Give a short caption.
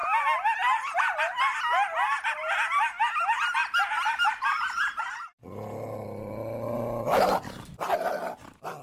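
Coyotes calling: a pack's chorus of many overlapping high, wavering yips and howls.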